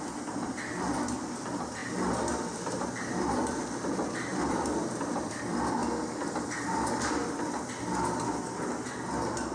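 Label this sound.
packaging machine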